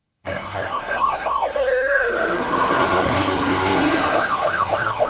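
Emergency vehicle siren in a fast yelp, about three rises and falls a second, starting about half a second in. A steady tone slowly falling in pitch takes over for a couple of seconds over a low engine hum, then the yelp returns near the end.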